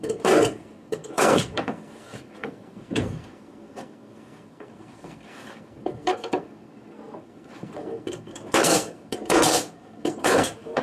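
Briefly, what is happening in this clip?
Pneumatic nail gun shooting nails into wooden lattice strips, each shot a sharp bang with a short puff of air.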